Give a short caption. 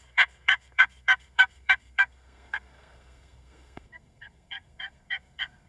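Slate pot turkey call scratched with a wooden striker, giving hen yelps.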